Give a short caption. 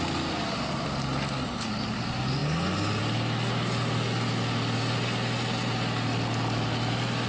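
John Deere 848H grapple skidder's diesel engine revving up and down again and again as the machine works.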